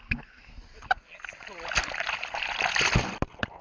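Water splashing and sloshing right against the microphone as the camera is moved through the pool surface, with sharp knocks and clicks scattered throughout, loudest about two to three seconds in.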